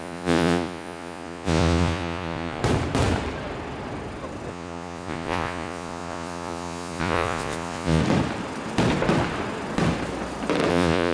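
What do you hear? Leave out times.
Aerial firework shells bursting overhead in quick succession, one sharp boom after another.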